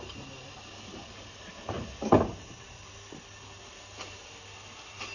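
Cut hardwood pieces clunking against each other and the timber beneath as they are handled and stacked. A few scattered knocks, the loudest a heavy double knock a little past two seconds in, over a faint steady low hum.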